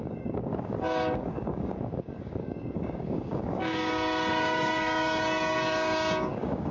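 BNSF GE Dash-9-44CW locomotive's multi-chime air horn sounding for the grade crossing: a short blast about a second in, then a long blast of about two and a half seconds. Under it runs the steady rumble of the approaching train.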